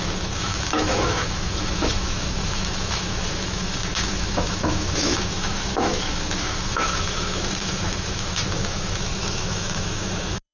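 Mashed potato and chana dal masala frying with a light sizzle in a nonstick pan. A wooden spatula scrapes and knocks against the pan at irregular intervals as it is stirred. The sound drops out abruptly near the end.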